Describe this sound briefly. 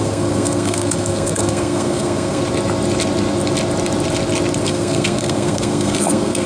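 Cats crunching dry kibble and eating wet food from plastic trays, a run of irregular short crunches and clicks. A steady low mechanical hum runs underneath.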